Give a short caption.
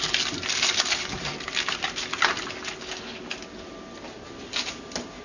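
Boxer puppies scuffling and wrestling over a plush toy.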